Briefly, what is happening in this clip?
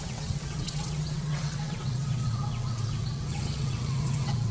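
Outdoor background.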